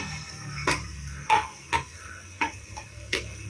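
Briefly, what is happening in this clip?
Raw-banana bajji frying in hot oil in a kadai: a faint steady sizzle with seven sharp, unevenly spaced pops of spattering oil.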